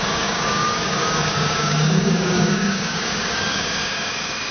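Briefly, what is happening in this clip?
Rolls-Royce Welland centrifugal-flow turbojet running up on a test stand.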